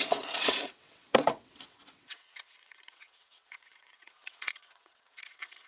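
A brief rustle of handling in the first second, then light scattered clicks and ticks of small screws and a hand screwdriver as a Blum hinge is screwed to a cabinet door, with one sharper tap about halfway through.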